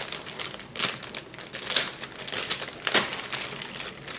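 Clear plastic parts bag crinkling and rustling in irregular bursts as a kit part is worked out of it by hand.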